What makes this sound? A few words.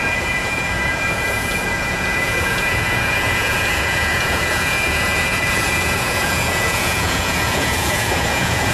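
steam locomotive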